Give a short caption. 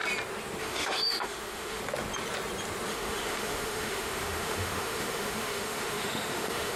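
Honeybees humming steadily around the hives.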